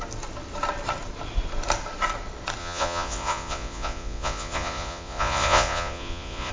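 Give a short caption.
Dried Bismarck palm fruit stalks being handled and arranged in a shallow container: irregular light clicks, taps and rustles as the stiff stems knock against each other and the container.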